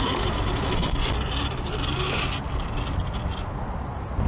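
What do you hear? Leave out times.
Axial SCX10 radio-controlled rock crawler's electric motor and geared drivetrain whirring as it crawls over rough stone, with tyres scrabbling and scraping on the rock.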